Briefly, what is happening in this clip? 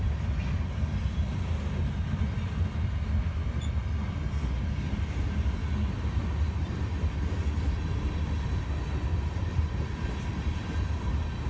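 Freight train cars of a mixed manifest rolling past.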